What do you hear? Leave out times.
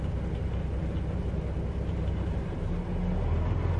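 Paccar MX-13 diesel engine of a Peterbilt 579 idling steadily at about 600 rpm, heard from inside the cab.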